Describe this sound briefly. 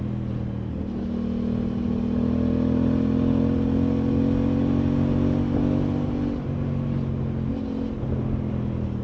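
Aprilia Tuono 660's parallel-twin engine running under way, its pitch rising and falling with throttle and gear changes.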